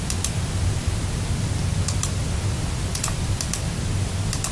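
Computer mouse button clicking as stones are placed on an online Go board: faint, sharp clicks in close pairs, about five times.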